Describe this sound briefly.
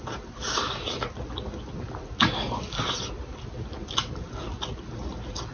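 Close-up mouth sounds of a person biting into and chewing boiled, sauce-coated corn on the cob: wet chewing.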